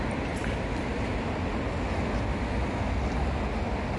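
Steady outdoor background noise: a low rumble with a wide hiss above it and no distinct events.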